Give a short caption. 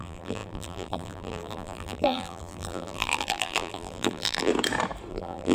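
A mouthful of clear hard ice being bitten and crunched between the teeth.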